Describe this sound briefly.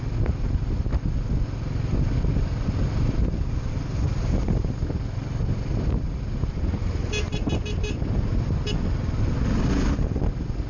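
Motorcycle engine running at road speed under steady wind and road noise on a bike-mounted camera.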